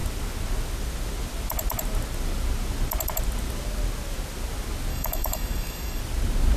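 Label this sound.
computer mouse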